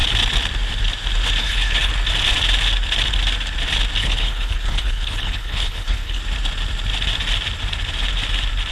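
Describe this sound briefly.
Wind rushing over the microphone and the low drone of a Honda Africa Twin DCT's 998 cc parallel-twin engine while riding.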